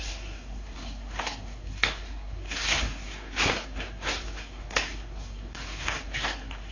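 A foil-lined tea pouch crinkling and rustling in the hands as it is torn open: a string of short, soft crackles.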